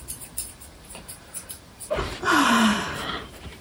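A single breathy sigh about two seconds in, its voiced part falling in pitch, after a few faint clicks of grooming scissors.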